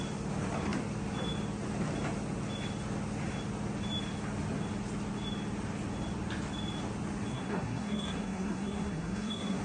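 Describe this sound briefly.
Econocraft tunnel car wash running.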